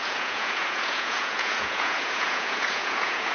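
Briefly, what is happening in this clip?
Audience applauding steadily.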